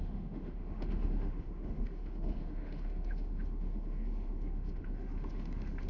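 Water lapping and splashing close to the microphone, with small trickles and drips and a steady low rumble underneath.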